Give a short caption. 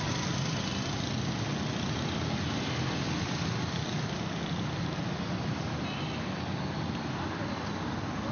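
Motorcycle riding through road traffic: the engine running and a steady rush of wind over the microphone, with passing traffic around it.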